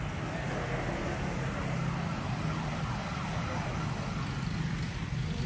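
Road traffic on a busy avenue: a steady mix of car and motorcycle engines running and passing.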